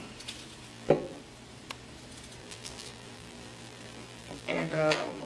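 A single sharp clank of a utensil against a pot about a second in, followed by a faint tick, over a low steady hum. A brief murmur of voice comes near the end.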